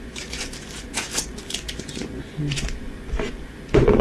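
Foil booster packs rustling and crinkling as handfuls are pulled out of the cardboard display box and mixed together, with a louder knock near the end.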